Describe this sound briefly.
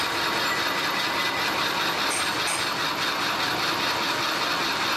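Metal lathe running steadily while a cutting tool turns the steel end of a crankshaft, an even machine noise with a faint steady whine.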